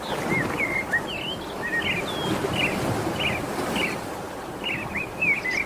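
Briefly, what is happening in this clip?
Small birds chirping, with short repeated calls and trills that come in bouts with gaps, over a soft background hiss.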